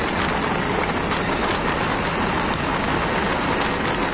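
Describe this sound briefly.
Steady, loud driving noise heard from a car moving at speed: engine, tyre and wind noise with no clear revving.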